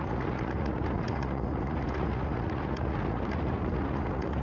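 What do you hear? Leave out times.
Steady wind rushing over the microphone of a camera on a moving bicycle, mixed with the rolling noise of the bike on asphalt, with scattered faint clicks.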